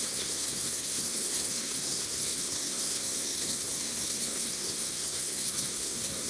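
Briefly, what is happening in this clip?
Heavy rain pouring down steadily, a dense, even hiss of drops striking leaves and surfaces.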